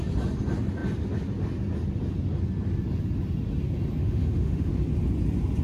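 Freight train's cars rolling past at trackside, tank cars giving way to gondolas and a covered hopper: a loud, steady rumble of steel wheels on rail.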